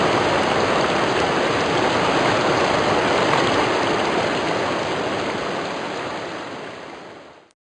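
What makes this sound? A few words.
river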